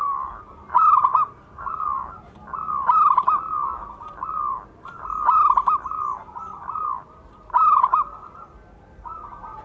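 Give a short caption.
Zebra dove (perkutut) singing.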